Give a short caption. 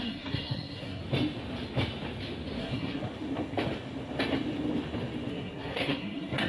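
Passenger train running along the track with a steady rumble, its wheels clacking over rail joints.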